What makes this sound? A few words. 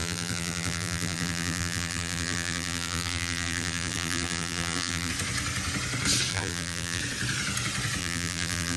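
toy robot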